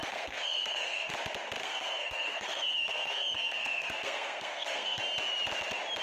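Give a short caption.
Firework cakes firing a continuous barrage, with dense sharp cracks and pops of bursting shells.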